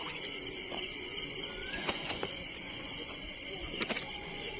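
Crickets and other night insects chirring steadily at a high pitch, with a few faint clicks about two and four seconds in.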